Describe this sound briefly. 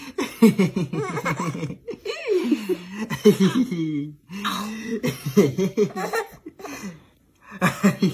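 Laughter in a series of short bursts with brief pauses, with gliding, playful voice sounds and no words.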